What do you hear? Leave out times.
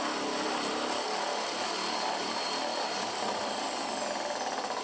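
Electric power tool running steadily at full speed.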